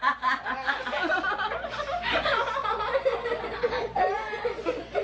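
Several people laughing hard together, with quick repeated pulses of laughter near the start and overlapping chuckles and giggles after.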